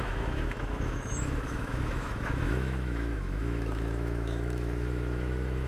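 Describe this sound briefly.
Motorcycle engine running at riding speed, with wind noise.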